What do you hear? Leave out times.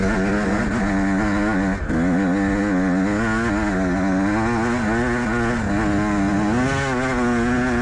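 Dirt bike engine running under the rider, its pitch rising and falling constantly as the throttle is worked.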